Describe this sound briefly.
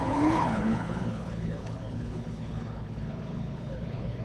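A car engine idling steadily.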